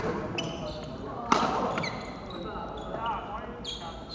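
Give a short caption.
Sharp knocks of badminton play, rackets hitting shuttlecocks and feet on the wooden court, echoing around a sports hall.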